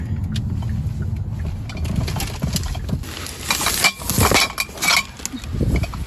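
Low rumble inside a car, then a plastic bag of empty milk bottles being handled: the bag crinkles and the bottles knock and clink together, loudest about four to five seconds in.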